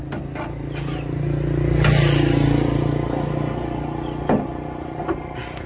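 A road vehicle passing close by, swelling to its loudest about two seconds in and then fading away, over a low steady hum, with a single sharp click about four and a half seconds in.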